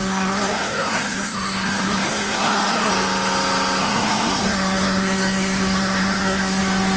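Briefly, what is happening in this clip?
CNC router-bit profile cutter running: the high-speed spindle gives a steady whine while the small router bit cuts a curved profile through a stack of wooden boards. Higher overtones shift and come and go as the cut goes on.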